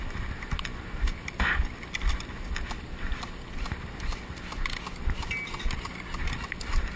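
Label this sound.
footsteps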